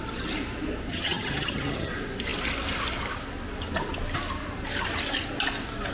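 Water sloshing and trickling in a pot as soaked rice is scooped, stirred and rubbed by gloved hands, in several spells, with one sharp click a little over five seconds in.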